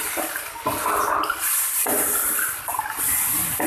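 Wooden spoon stirring soaked dried plums and their water through hot sugar syrup in a karahi: faint sloshing of liquid, with a few light knocks of the spoon against the pan.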